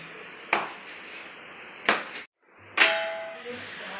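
Rubber floor wiper being pushed over wet floor tiles, with two sharp knocks. The sound then cuts out for a moment, and a further knock follows, ringing briefly.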